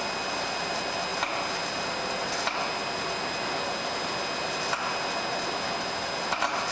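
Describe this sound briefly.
Steady crackling sizzle of electrical scintillation and arcing across a wetted Poly-X (BMS 13-42A) aircraft wire bundle.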